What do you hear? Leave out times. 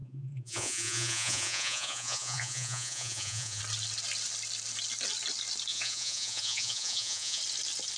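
A seasoned steak sizzling in hot oil in a small frying pan, with a steady hiss and constant small crackling pops.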